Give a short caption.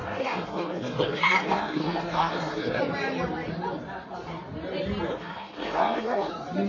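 Several people talking over one another at once, overlapping chatter with no single clear voice.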